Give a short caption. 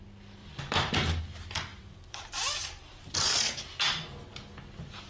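Wood and tools being handled.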